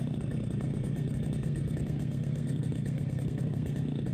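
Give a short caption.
Two-stroke engine of a Sumo backpack brush cutter being cold-started on choke with the pull cord: two short bursts.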